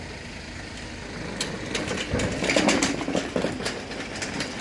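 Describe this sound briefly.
Outdoor street rumble.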